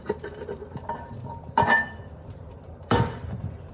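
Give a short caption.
A few sharp knocks of kitchen utensils.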